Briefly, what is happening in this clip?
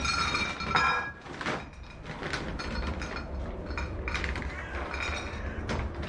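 Dry dog kibble being handled and poured from a plastic food bag into a bowl: dense irregular rattling and crackling.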